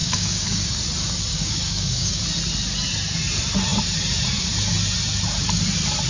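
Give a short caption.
Steady high-pitched insect drone with a low rumble underneath, broken by a few faint clicks.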